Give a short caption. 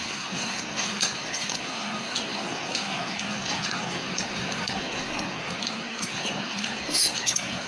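Fingers scraping and gathering rice on a stainless steel plate, with sharp metallic clicks and taps of fingers and rings against the steel scattered throughout.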